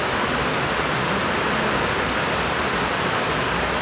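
Steady rushing noise of an electric fan blowing, even and unchanging throughout.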